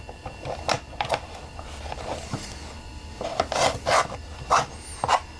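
Toshiba floppy drive being handled and slid into its housing: light scraping and rubbing of the parts against each other, with scattered sharp clicks, a cluster of them in the second half.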